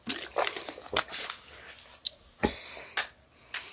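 Thin plastic water bottle crinkling and clicking in the hand as it is drunk from: a few faint, irregular crackles, with a soft knock about two and a half seconds in.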